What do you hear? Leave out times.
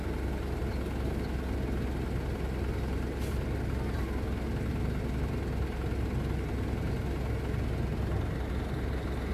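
Loaded truck's engine running steadily at low revs as the truck creeps through mud, a continuous low rumble.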